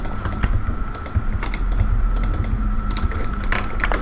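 Computer keyboard keys clicking in scattered, irregular taps, fairly quiet, over a faint steady background whine.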